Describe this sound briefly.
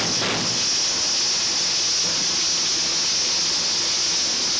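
CRC-Evans automatic pipeline welding bug running on a pipe girth weld: a loud, steady arc hiss over a low machinery hum.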